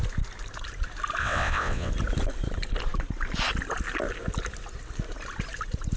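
Kayak paddling: paddle blades dipping into the water, with trickling and splashing off the blades and scattered short knocks and thumps throughout.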